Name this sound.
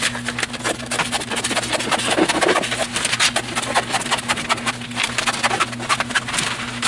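plastic film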